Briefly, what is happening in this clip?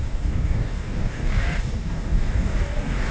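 Motorcycle ridden at speed: wind buffeting the microphone and road rumble.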